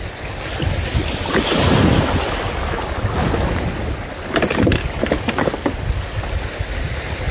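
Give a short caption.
Wind buffeting the microphone over the wash of waves on a stony sea shore.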